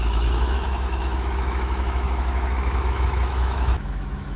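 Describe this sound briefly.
Heavy farm engines running steadily at a silage pit.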